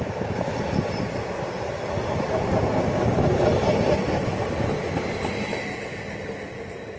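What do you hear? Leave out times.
Leo Express Stadler FLIRT electric multiple unit passing close at speed.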